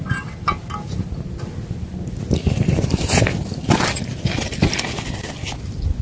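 Small twig fire crackling and snapping inside a folding stainless-steel wood-burning stove, with a pot sitting over the flames; the snaps grow thicker and louder about two seconds in.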